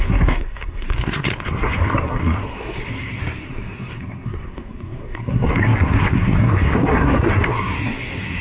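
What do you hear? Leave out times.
Scuba diver breathing underwater through a regulator: three long spells of exhaled bubbles rushing past the camera, over a low rumble.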